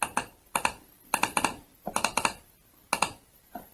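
Sharp clicks of a computer mouse in about six short clusters, mostly quick doubles and short runs, as folders and a file are clicked open and selected.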